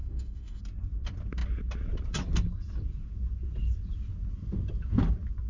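Steady low rumble of a Ouigo TGV train running, heard inside the passenger car, with scattered sharp clicks and knocks, the loudest about two seconds in and again about four and a half seconds in.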